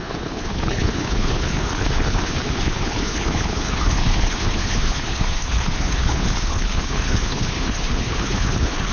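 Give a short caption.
Steady heavy rain falling, with scattered sharp drop hits.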